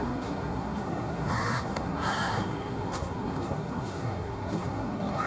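Crows cawing, with two harsh calls close together about one and a half seconds in, over a steady background hum of the street.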